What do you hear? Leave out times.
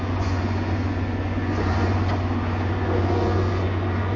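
Caterpillar 225 hydraulic excavator's diesel engine running steadily under working load as the machine swings and dumps dirt from its bucket, a constant low drone.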